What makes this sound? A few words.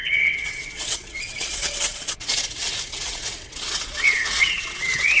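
bird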